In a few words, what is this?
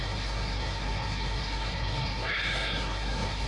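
mains hum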